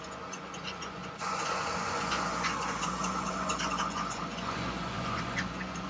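Steady hum of the small electric motors of RC construction models, with scattered small clicks of soil and pebbles rattling against the model screening plant. About a second in, the noise turns suddenly louder.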